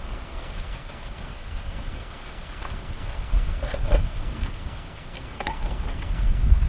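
Wind buffeting the microphone in gusts, stronger in the second half, with scattered light clicks and knocks.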